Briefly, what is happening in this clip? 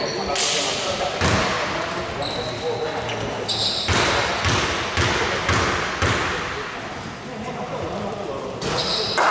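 Indoor basketball game: a basketball bouncing on a hardwood court, short high sneaker squeaks, and players' voices, all echoing in a large hall.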